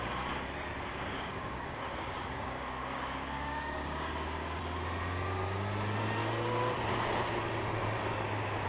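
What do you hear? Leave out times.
Motorcycle engine revving up through the gears as the bike pulls away.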